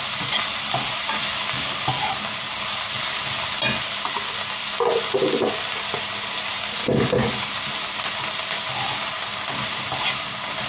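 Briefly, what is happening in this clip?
Garlic scapes and sliced onion sizzling in a nonstick frying pan as they are stirred, with irregular clicks and scrapes of the utensil against the pan.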